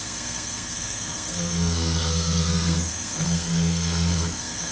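Jeweler's rotary handpiece spinning a small buffing wheel against the inside of a ring, with a steady high whine. A lower hum comes and goes several times, about a second at a time.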